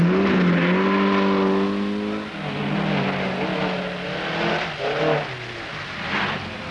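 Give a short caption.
Rally car engine running at high revs, its pitch wavering up and down.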